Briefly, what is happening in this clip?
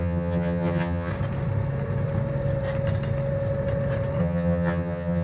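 Mouldboard plough pulled through grass sward by a tractor, heard close from the plough frame: the tractor engine drones steadily under load while the plough bodies tear and turn the turf, with scattered clicks and cracks from soil and stones.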